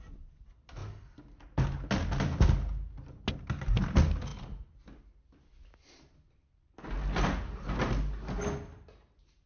Me opening and closing wooden blinds. Recorded with an iPhone mic.
open, blinds, close